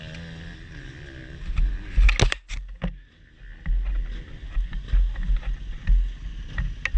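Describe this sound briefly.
Motocross bike engine running at low revs through a helmet-mounted camera, the pitch wavering a little.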